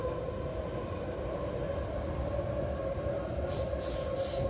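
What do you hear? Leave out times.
MTR Kwun Tong line C-Train running through a tunnel, heard from inside the car: steady rumbling running noise with a held mid-pitched tone.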